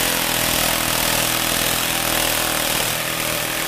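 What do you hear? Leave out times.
Jigsaw with a LENOX bi-metal blade cutting an S-curve through metal plate.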